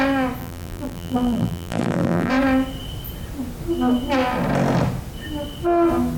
Mladinska, Maribor, Slovenia - late night creaky lullaby for cricket/11
cricket outside, exercising creaking with wooden doors inside
August 2012